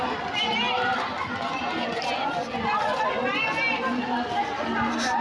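Indistinct chatter of several people talking nearby, some voices high-pitched.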